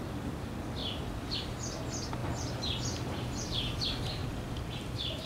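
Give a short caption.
Several small birds chirping, with short high calls scattered throughout.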